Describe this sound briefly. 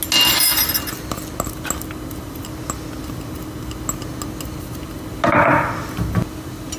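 Kitchen dishes and utensils handled on a countertop.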